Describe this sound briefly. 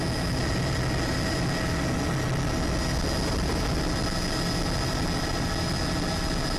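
Bell 206 JetRanger's Allison 250 turboshaft engine and main rotor heard loud from inside the cabin during takeoff and climb. A steady high turbine whine sits over a low rotor drone.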